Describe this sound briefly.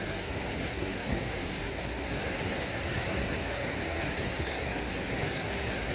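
Stream water rushing over a line of stepping stones: a steady, even rushing with no breaks.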